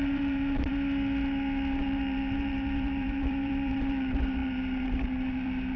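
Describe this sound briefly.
Motorcycle engine running at speed on the road.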